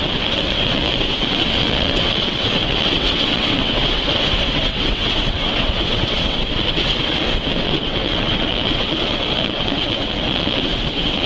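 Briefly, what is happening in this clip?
Freight train of tank cars rolling past at close range: a steady, loud rumble and rail noise from the wheels, with a constant high-pitched hiss over it.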